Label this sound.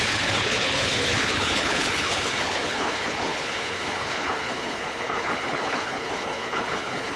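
passenger train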